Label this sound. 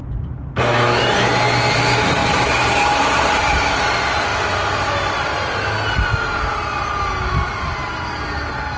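power saw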